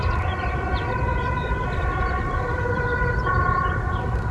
Soundscapes > Urban
Distant Emergency Vehicle Siren Netherlands
holland, fire-truck, car, police-car, cityscape, sirens, alarm, siren, emergency, netherlands, police, ambulance, field-recording, firetruck, emergency-vehicle, police-wagon